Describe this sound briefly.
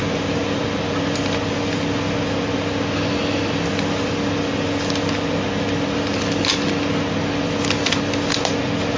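A steady background hum.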